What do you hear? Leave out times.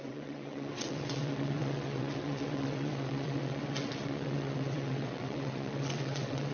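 A steady low machine hum, broken by a few sharp knocks and clatters.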